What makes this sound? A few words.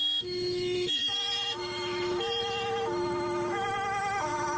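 siren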